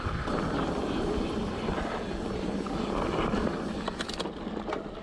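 Mountain bike rolling fast over a loose, rocky dirt trail: a steady rush of tyre noise and wind on the microphone, with a few sharp clicks and knocks about four seconds in as the bike rattles over stones.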